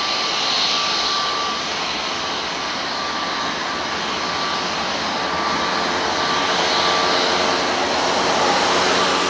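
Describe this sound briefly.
Boeing 737-800's two CFM56-7B turbofan engines running at high power, a steady jet noise with a thin whine over it, heard from across the airfield as the airliner moves away down the runway.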